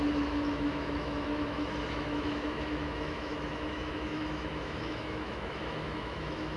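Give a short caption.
Two Canadian Pacific diesel-electric locomotives pulling a grain train away from a stop, their engines working with a steady low drone. One strong tone in the drone slowly rises in pitch as the train gathers speed.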